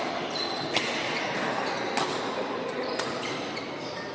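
Badminton rackets striking a shuttlecock in a rally: three sharp hits about a second apart, echoing in a large hall over a steady din of other games.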